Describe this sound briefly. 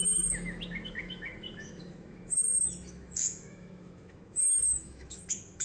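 Caged orange-headed thrush singing continuously.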